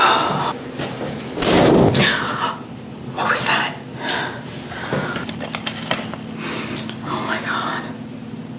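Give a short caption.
A woman whispering and breathing close to the microphone in short, breathy bursts.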